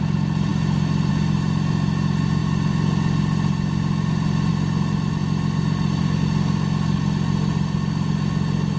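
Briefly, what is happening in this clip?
Campagna T-Rex 16SP's BMW 1.6-litre inline-six idling steadily, an even drone with no revving.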